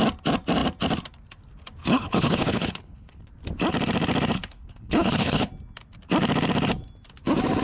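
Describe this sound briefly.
Impact wrench run in about ten short bursts, driving the retainer bolts into a Cat 740 rock truck's wheel hub to pull the wheel up against its shims. Before that, a steady low machine drone winds down in pitch and fades out.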